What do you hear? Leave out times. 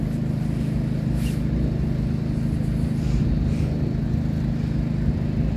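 An engine idling, a low, even hum that holds steady throughout.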